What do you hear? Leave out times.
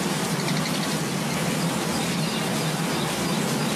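Steady rain falling on leaves.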